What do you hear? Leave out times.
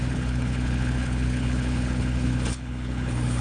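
Kubota B3200 compact tractor's three-cylinder diesel engine running steadily as the tractor is driven across gravel.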